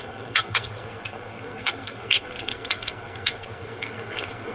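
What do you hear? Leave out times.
A dozen or so sharp, irregular clicks and taps of a small screwdriver and a metal hard-drive bracket being handled and screwed together.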